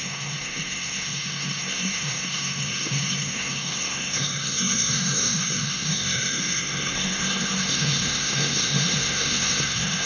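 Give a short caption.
Electric tattoo machine running steadily with its needle working in the skin as it lines an outline.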